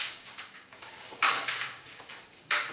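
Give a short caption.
Carrom striker and coins knocking on a wooden carrom board.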